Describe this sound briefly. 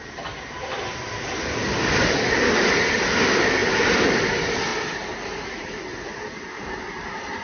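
Passenger train passing at speed.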